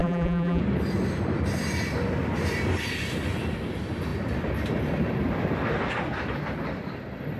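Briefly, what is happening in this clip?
Freight train tank cars and boxcars rolling past close by: a steady rumble of steel wheels on rail with repeated clicks over the rail joints.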